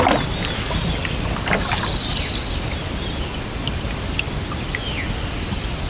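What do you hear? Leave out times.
Canoe paddle stroking through calm water.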